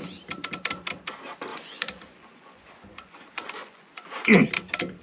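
Irregular clicks and clinks of metal tools and parts being handled, with a louder knock near the end.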